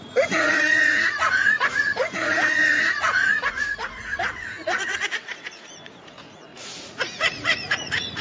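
High-pitched laughter in repeated bursts, giving way near the end to a faster string of short, clipped giggles.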